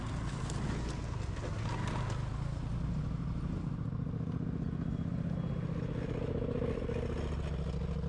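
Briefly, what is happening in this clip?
ATV engine running at low revs, its note rising and falling with the throttle on rough trail.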